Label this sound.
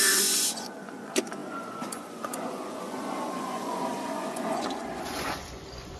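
cordless drill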